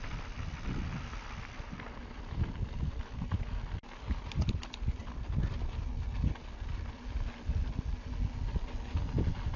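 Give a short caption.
Wind buffeting the microphone over the rumble and rattle of a bicycle rolling along a dirt track at night-ride pace.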